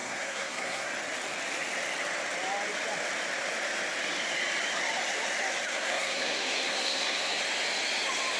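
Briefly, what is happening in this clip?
Several ground firework fountains hissing steadily as they spray sparks.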